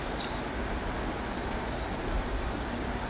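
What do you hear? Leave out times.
Eating sounds, close up: rice and curry being mixed and squeezed by hand, with chewing. Many short, wet smacks and squishes come at irregular moments over a steady background hiss.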